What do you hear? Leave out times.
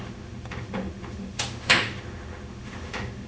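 A person stumbling about, bumping against a wall and mirror: about seven scattered knocks and thumps over a low steady hum.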